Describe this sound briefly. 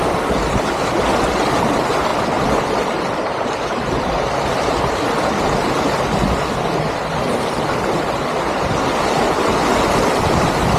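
Steady rush of water along the hull and wake of an Elan 310 sailing yacht under way at speed, with a low, gusty rumble of wind on the microphone.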